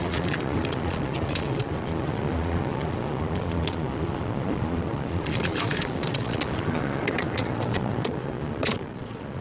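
Light metallic clinks and clicks, several at a time about five and a half seconds in and again near the end, over a steady rushing background noise.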